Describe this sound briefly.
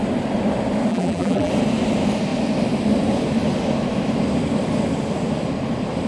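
Subway train rumbling through an underground station.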